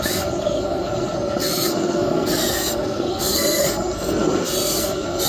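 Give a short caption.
Small electric gear motors of a toy-scale RC excavator whirring as it digs, with several short higher whines as the arm and bucket motors start and stop.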